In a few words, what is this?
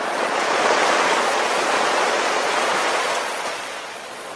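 ocean waves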